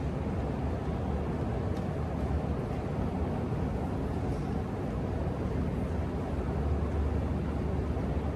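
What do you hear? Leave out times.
Steady low rumble of a long metro escalator running, its machinery and moving steps humming on without change.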